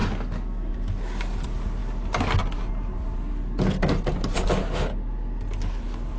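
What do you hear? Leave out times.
Hands handling a clear plastic blister tray and its cards and booster packs: scattered sharp plastic clicks and crackles.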